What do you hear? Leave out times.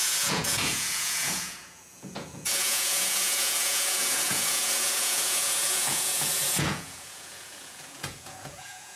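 Pneumatic tire changer letting off compressed air in several separate hissing bursts as its bead breaker and turntable clamps are worked.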